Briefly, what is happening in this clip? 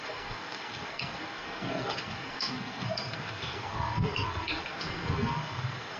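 Computer keyboard being typed on slowly: scattered, irregular key clicks with a few duller low thumps.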